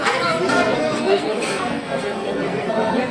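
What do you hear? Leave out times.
Crowd chatter.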